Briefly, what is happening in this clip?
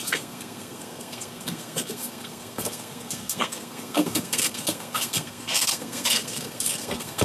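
Hampton Bay Hugger ceiling fan running, with a faint steady motor hum and irregular light clicks and rattles.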